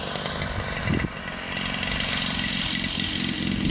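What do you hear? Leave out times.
The 50cc CRRC Pro GF50i two-stroke gasoline engine of an RC Yak-54 model aircraft, running.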